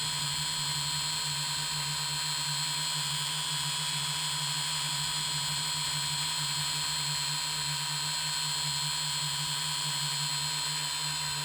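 Multirotor drone's electric motors and propellers whirring steadily, heard from a camera mounted on the frame, with a constant low hum and several steady high whines. The pitch holds level as the drone hovers in position hold.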